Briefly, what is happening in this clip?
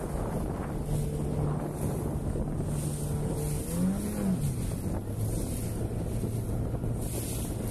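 Outboard motor driving an inflatable boat at a steady speed over choppy water.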